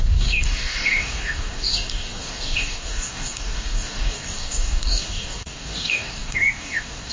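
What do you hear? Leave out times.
Birds calling repeatedly.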